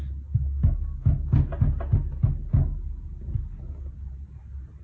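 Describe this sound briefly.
A stainless-steel wire mesh basket pressed again and again into kinetic sand on a tabletop.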